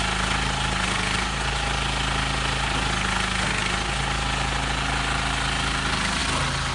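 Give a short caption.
Agrison mini excavator's engine running steadily while the machine digs. The note swells briefly several times as the boom and bucket work.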